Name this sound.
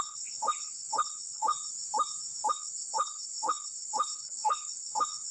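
waterhen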